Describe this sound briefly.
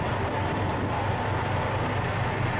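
Steady, loud drone of a fishing boat's engine or deck machinery running without change, with voices faintly under it.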